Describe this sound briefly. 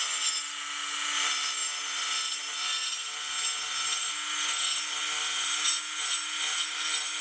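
Homemade table saw running steadily, its circular blade cutting a series of notches into a wooden block. The motor's whine holds one pitch that creeps slowly upward, under the rasp of the blade in the wood.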